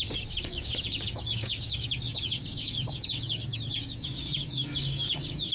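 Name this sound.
chicks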